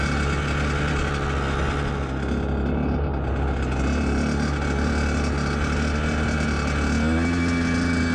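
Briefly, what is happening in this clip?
Dirt bike engine running loud and steady under the rider's throttle.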